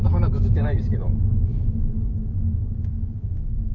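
Steady low rumble of a Honda Odyssey RB3 minivan cruising, with road and engine noise heard from inside the cabin. The rumble eases a little near the end.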